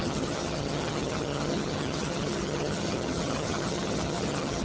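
Fast, muddy river water rushing over and between rocks in small rapids: a steady, even rush.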